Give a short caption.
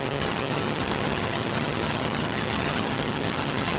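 Cessna 172's piston engine and propeller droning steadily in the cockpit on approach.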